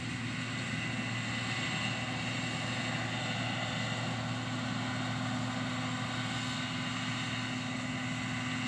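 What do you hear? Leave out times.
John Deere 2058 combine harvester running steadily as it cuts winter wheat: an even engine and machinery drone.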